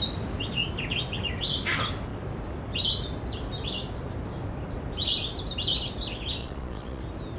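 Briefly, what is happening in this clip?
Birds chirping and twittering in rapid runs of short calls, over a steady low background rush. A few sharp clicks or cracks stand out above them.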